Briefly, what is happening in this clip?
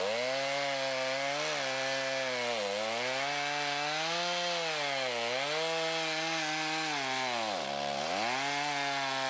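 Two-stroke gas chainsaw idling.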